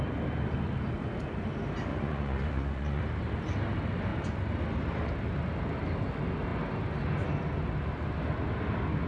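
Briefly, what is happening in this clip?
Steady low outdoor rumble.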